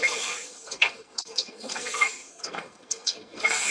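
Heidelberg Windmill platen press running: irregular clicking and clattering with recurring bursts of hiss.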